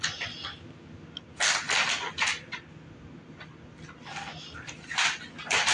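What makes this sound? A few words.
wrapping paper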